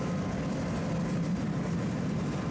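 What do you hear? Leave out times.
Freight train cars rolling past, steel wheels clacking steadily over the rail joints.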